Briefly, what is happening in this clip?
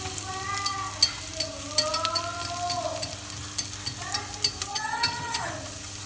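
Minced garlic and shallot frying in fat in a stainless steel pot, crackling and sizzling as they are stirred with wooden chopsticks.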